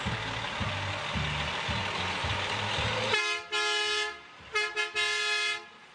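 Cement mixer truck's horn blasting: one blast about three seconds in, then two quick toots running straight into a second blast of about a second.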